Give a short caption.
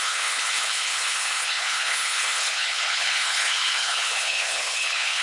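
Angle grinder with a buffing disc running against stainless steel: a steady motor whine over a gritty hiss, its pitch sagging and rising as the disc is pressed and eased on the metal.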